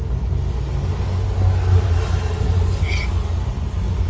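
Steady low rumble of background noise on a video-call audio feed during a pause in speech, with a brief faint high tone about three seconds in.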